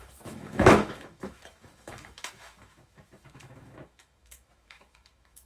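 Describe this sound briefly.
Someone moving things about.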